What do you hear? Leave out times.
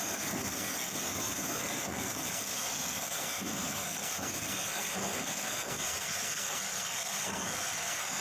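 Oxy-fuel cutting torch of a CNC gas profile cutter hissing steadily.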